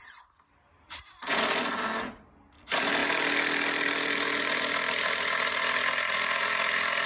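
Cordless drill driving screws into a wooden 2x4 frame: a short run about a second in, then a longer steady run of about four and a half seconds that stops abruptly. The screws are being sunk deeper than needed.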